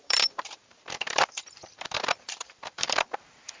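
Claw hammer driving a round-headed nail through the tin roof sheeting into the wooden roof frame. Two hard strikes with a short metallic ring come at the start, then lighter knocks and taps.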